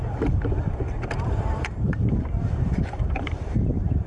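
Wind buffeting the camera microphone in a low rumble, with distant voices from players and spectators. One sharp knock about two seconds in.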